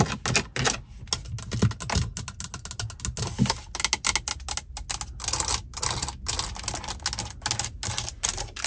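Long acrylic fingernails tapping and scratching on a car's plastic dashboard trim and air-vent slats, a rapid, irregular run of sharp clicks and taps.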